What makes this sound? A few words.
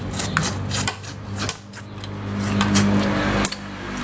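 crab shells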